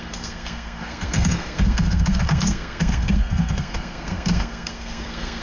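A short burst of typing on a computer keyboard: irregular keystrokes clicking from about a second in, stopping about a second before the end.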